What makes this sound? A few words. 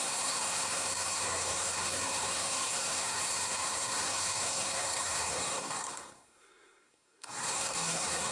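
winch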